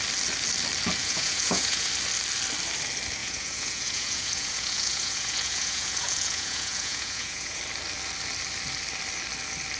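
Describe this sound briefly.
Chicken breasts frying in melted butter in a skillet, browning: a steady sizzle.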